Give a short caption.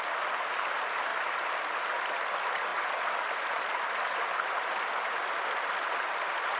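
Small rocky stream running over stones and little cascades: a steady, even rush of water.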